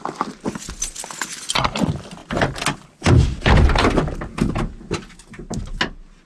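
A run of irregular knocks and clatter, with a heavy thud about three seconds in.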